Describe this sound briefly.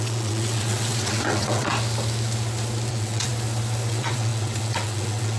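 Hot ragi halwa sizzling softly in its ghee in the still-hot frying pan over a steady low hum.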